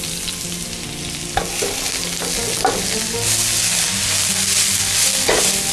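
Diced onion and sliced green chillies sizzling in hot olive oil in a frying pan, the hiss growing louder about halfway through. A wooden spoon knocks against the pan a few times.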